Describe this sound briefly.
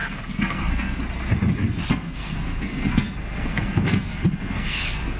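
Loaded log truck's engine labouring at low speed over a rough, rutted track, with several short hisses and creaks.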